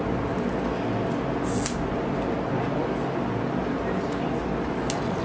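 Steady electric fan noise, with a short rip of paper being peeled off a cardboard eyeshadow palette about one and a half seconds in and a couple of faint ticks later.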